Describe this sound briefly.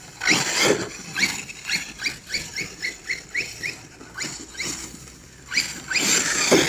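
Brushless electric motor and drivetrain of a 1/8-scale RC truggy whining as the throttle is worked.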